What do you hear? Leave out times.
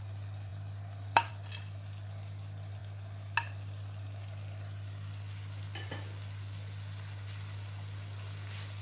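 Metal spoon and knife knocking and scraping against a ceramic plate and a cooking pan, about ten scattered clinks with a few longer scrapes.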